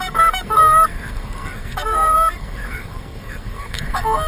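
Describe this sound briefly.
Canada goose honks in quick runs of short, evenly pitched honks, several bursts with pauses between them.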